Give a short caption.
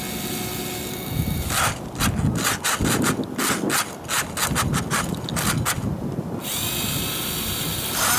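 Radio-controlled model wheel loader's electric motors and gears whirring as it tips gravel from its bucket into a model dump truck.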